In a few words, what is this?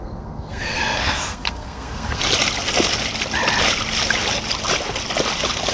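water splash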